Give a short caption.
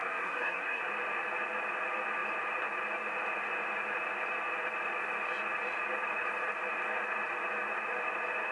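Drake R8 shortwave receiver playing a 5.696 MHz HF voice channel with no one transmitting: a steady hiss of static, narrow and muffled.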